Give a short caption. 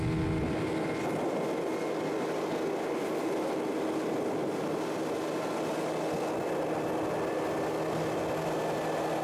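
Outboard motor boats running at speed on a river: a steady engine drone over the rush of water and wind.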